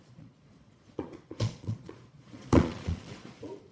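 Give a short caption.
A cardboard shipping box being opened by hand: packing tape pulled from the seam, cardboard flaps pushed open and plastic air-pillow packing crackling as it is pulled out. It comes as a series of irregular sharp knocks, scrapes and rustles.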